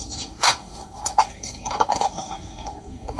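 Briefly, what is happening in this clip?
Light clicks and clinks of kitchen utensils and ingredient containers being handled.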